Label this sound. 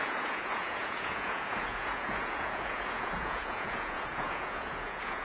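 audience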